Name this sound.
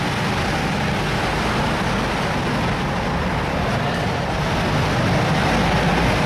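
go-kart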